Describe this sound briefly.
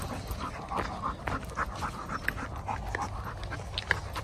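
A dog panting, with scattered light clicks and taps.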